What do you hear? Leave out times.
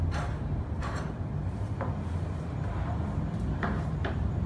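Light handling sounds at a wooden worktable: short scrapes and knocks, scattered unevenly, as a brush is worked over a ceramic pot and a plastic bottle scoop and a squeeze-bulb blower are picked up and set down. Under them runs a steady low hum.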